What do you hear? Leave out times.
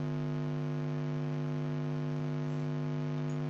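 Steady, faint electrical hum on the recording, made of several even tones.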